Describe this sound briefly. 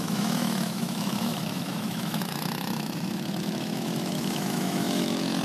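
A pack of dirt-track racing karts with stock Briggs & Stratton Animal single-cylinder four-stroke engines running around the track, a steady engine drone.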